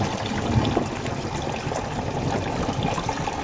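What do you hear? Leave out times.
Water trickling and splashing steadily from a pump-fed waterfall and shallow stream in a large indoor vivarium.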